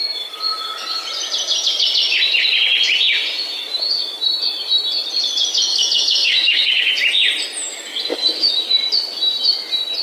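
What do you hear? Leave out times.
Birds singing.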